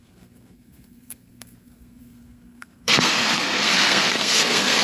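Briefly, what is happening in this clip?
Down sleeping bag's nylon shell and stuff sack rustling and swishing in uneven swells as the bag is stuffed into the sack by hand.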